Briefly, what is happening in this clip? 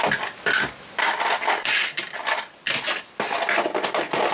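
Hollow plastic pipe sleeves being gathered up and set into a clear plastic tub: a string of light, irregular plastic clicks, knocks and rustles.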